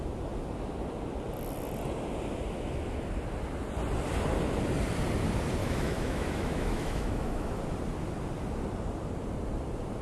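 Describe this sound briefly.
Breaking surf and foaming whitewater washing close around, with wind on the microphone.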